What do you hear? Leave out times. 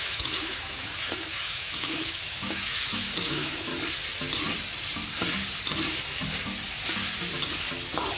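Chicken pieces and chopped garlic sizzling steadily in hot oil in a steel wok while a spatula stirs and turns them, knocking and scraping against the pan in scattered sharp taps.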